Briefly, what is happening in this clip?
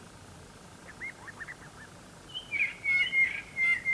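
Wild birds calling.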